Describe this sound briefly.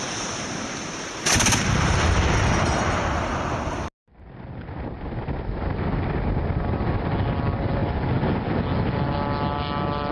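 Twin-barrelled 23 mm anti-aircraft cannon (ZU-23-2) firing.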